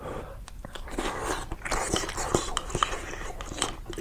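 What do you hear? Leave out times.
Close-miked chewing and wet mouth sounds of a man eating rice with crunchy young radish (yeolmu) kimchi.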